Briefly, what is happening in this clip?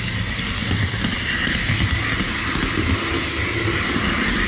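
Model railway train running on its track, heard from a camera riding on it: a steady rumble of wheels and motor on the rails with a low hum and scattered small clicks.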